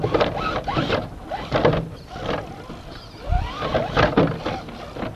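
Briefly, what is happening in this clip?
Axial SCX10 RC rock crawler's electric motor and gears whirring in short, uneven bursts, with its tyres and chassis knocking and scraping on the rocks as it crawls up the boulders.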